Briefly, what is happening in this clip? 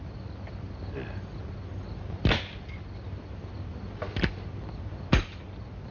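Crickets chirring steadily in a film's night ambience, with a handful of sharp clicks or knocks.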